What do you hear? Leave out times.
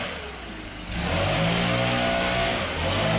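Gas-powered leaf blower running with a steady rush of air, its engine throttled up and down.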